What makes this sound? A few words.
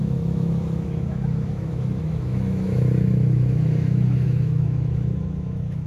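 engine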